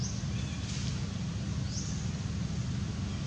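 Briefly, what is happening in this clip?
Outdoor ambience: a steady low rumble.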